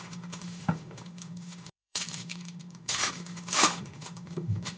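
Trading-card pack wrappers being torn open and crinkled by hand, in a few sharp rips with rustling between; the biggest tear comes about three to four seconds in.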